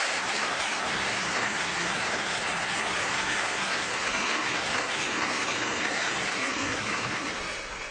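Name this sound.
audience applause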